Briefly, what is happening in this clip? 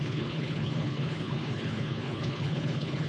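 Steady low rumble with a hiss over it, unchanging throughout.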